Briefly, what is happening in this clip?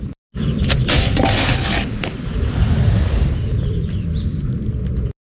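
Metal cooking chopsticks clinking and tapping against a small frying pan as slices of beef are laid in.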